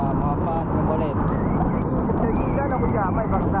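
Loud, steady rush of wind on the phone's microphone mixed with a motor scooter running while riding along the road, with a voice talking underneath the noise.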